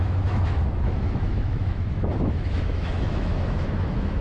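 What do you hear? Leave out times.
Double-stack intermodal container freight train rolling past at close range: a steady low rumble of wheels on rail.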